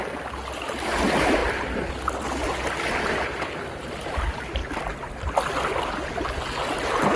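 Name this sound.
ocean waves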